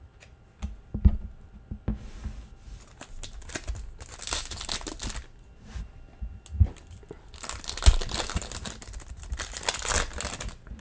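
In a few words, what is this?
foil wrapper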